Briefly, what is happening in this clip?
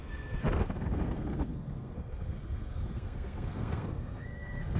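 Airflow of a paragliding flight rushing over the pilot-mounted camera's microphone, a steady wind roar that swells in gusts.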